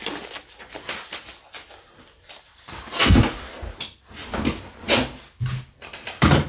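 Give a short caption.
Scattered handling noises. A few faint clicks.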